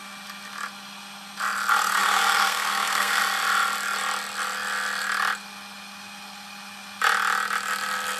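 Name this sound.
metal lathe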